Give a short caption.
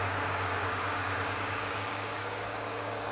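Ford 9700 tractor's 6.6-litre (401 cu in) six-cylinder diesel engine running steadily under load while pulling a five-bottom moldboard plow through the soil.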